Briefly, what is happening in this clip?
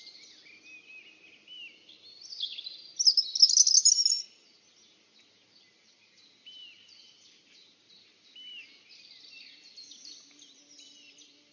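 Birds chirping and calling, many short high chirps and trills overlapping, with three louder spells of calling.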